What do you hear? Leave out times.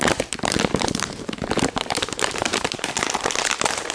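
A Doritos snack bag of metallized plastic film crinkled and squeezed by hand close to the microphone: a continuous run of dense crackles.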